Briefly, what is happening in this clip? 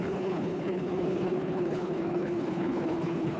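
Electric train pulling into a station platform and slowing, its traction motors whining in several tones that fall steadily in pitch as it brakes.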